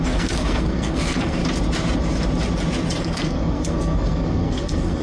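Scissors cutting through wrapping paper, giving faint, scattered snips and rustles of paper.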